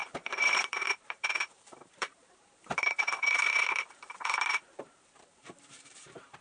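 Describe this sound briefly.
Scattered clicks and knocks.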